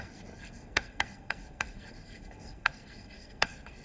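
Chalk writing on a chalkboard: short, sharp taps and scratches of the chalk stick as letters are formed, about seven irregularly spaced ticks, faint overall.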